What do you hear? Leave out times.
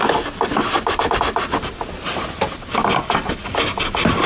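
Oil-soaked cloth rubbing and wiping around the metal hook race of a Bernina 1008 sewing machine, with faint scratchy strokes and scattered light clicks as fingers and cloth catch the hook parts.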